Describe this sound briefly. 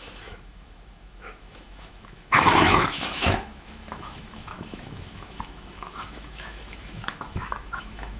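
A Pharaoh Hound and a Rhodesian Ridgeback play-fighting.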